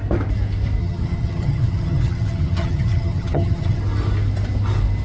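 Two sharp knocks of a Chinese cleaver chopping roast pork belly on a thick wooden chopping block, about three seconds apart, the second louder, over a steady low hum.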